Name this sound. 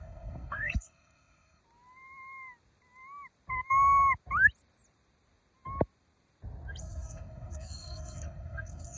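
animal call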